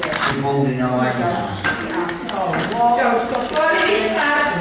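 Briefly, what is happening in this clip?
A paper envelope being torn open and handled, with sharp crackles and rips, under indistinct low speech.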